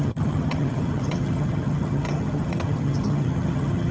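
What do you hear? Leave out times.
Steady low drone of a passing sand and gravel carrier's diesel engine, carried over the water, with scattered faint sharp clicks over the first two-thirds.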